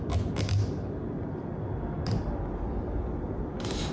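Red plastic screw cap of a new vegetable oil bottle being twisted open by hand: a few faint clicks and creaks in the first second, then one more click about two seconds in.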